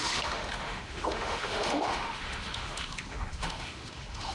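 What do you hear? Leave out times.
Seawater lapping and trickling in the gaps between concrete tetrapod blocks, with uneven gurgles and small splashes.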